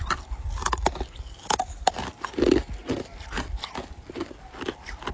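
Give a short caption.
An icicle being chewed: hard, clear ice crunching and cracking between the teeth in a long run of sharp, crisp crunches.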